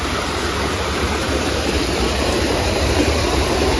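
Steady rushing noise of water pouring down an artificial rock waterfall, with a low rumble underneath.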